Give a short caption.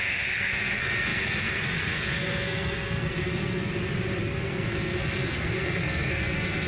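Twin General Electric TF34 turbofan engines of A-10 Thunderbolt II jets running at taxi power: a steady high whine over jet rush.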